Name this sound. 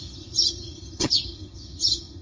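bird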